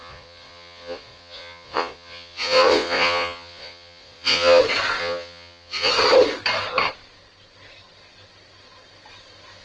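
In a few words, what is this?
pot stirring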